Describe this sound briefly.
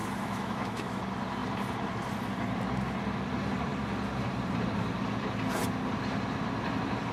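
Motorcycle engine idling steadily, a low even hum with no change in speed, and a couple of faint clicks.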